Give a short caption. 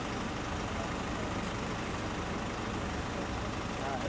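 Van engine idling steadily.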